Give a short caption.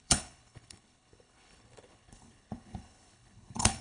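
Scissors snipping through plastic packing straps on a cardboard box.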